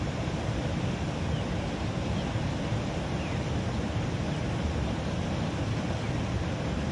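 Steady rushing of water pouring out of a drainage outlet into a ditch, an even noise with no breaks.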